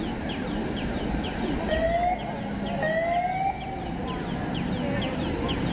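Emergency-vehicle sirens: slow rising wails, the longest one near the end, over a fast chirping yelp about four times a second, against city street noise.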